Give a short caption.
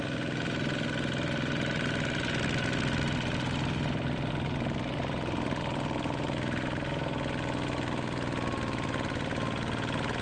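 Single-cylinder diesel engines of two-wheel walking tractors chugging steadily while hauling trailers through mud.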